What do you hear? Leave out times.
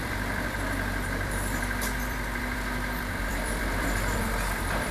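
Heavy diesel engines of earthmoving machinery (dump trucks and a bulldozer) running steadily.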